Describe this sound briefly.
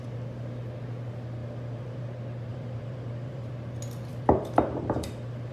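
Kitchen dishes and utensils knocking.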